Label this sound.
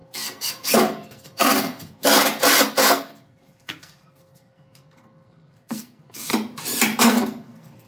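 drill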